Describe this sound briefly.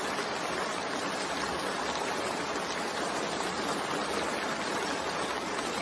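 Steady rain falling on a wet surface, an even hiss of countless drops with no let-up.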